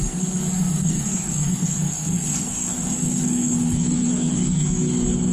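A steady insect chorus: a continuous high, finely pulsing trill. Low sustained tones fade in about halfway through and get louder.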